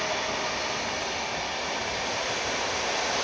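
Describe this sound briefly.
Passenger train hauled by a Newag Griffin (EU160) electric locomotive passing through the station.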